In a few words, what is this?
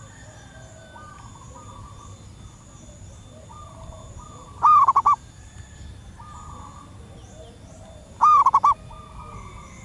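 zebra dove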